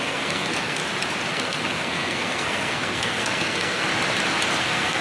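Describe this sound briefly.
HO scale model freight trains rolling on the layout's track: a steady rolling hiss from many wheels.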